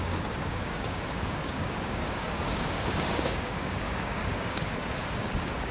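Steady city rain with scattered sharp ticks of single drops, the loudest about four and a half seconds in, and a brief swell of hiss about two and a half seconds in.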